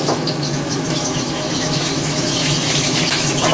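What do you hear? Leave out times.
Metal clanks of a ladle and woks on a commercial gas wok range, with water hissing and bubbling in a hot wok being heated to blanch chicken.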